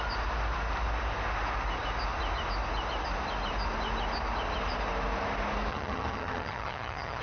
Birds singing, natural gas reduction station drone, cars droning in the distance, passenger train passing by to enter Koprivnica train station. Recorded with Zoom H2n (MS, on a tripod).